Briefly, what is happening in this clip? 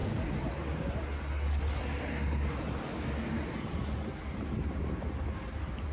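Steady road traffic noise with a constant low rumble.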